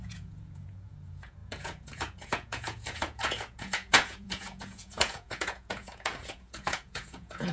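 A deck of tarot cards being shuffled by hand: a quick run of sharp card clicks and slaps, starting about one and a half seconds in and stopping just before the end.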